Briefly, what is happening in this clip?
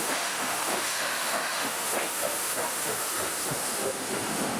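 NSW 59 class steam locomotive 5917 rolling slowly past at close range with a steady loud hiss of steam, its train of wagons and carriages following on the rails.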